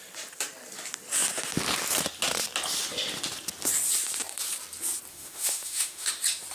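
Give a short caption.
A utensil stirring and mashing instant noodles in a plastic jug of hot water: irregular scraping and clicking against the jug, with a few sharper knocks.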